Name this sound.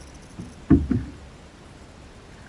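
kayak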